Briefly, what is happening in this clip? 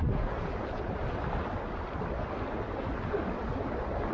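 Wind rumbling on the microphone over the steady wash of the sea against the rocks.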